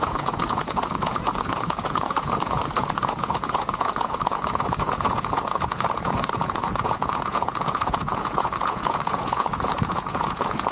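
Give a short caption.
Many horses' shod hooves clip-clopping fast and continuously on asphalt as a group rides together at the brisk traqueo gait.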